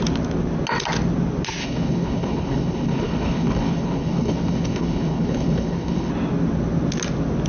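Sharp clicks of a long-necked utility lighter being triggered: a quick cluster about half a second in, another just after, and one more near the end, over a steady low hum.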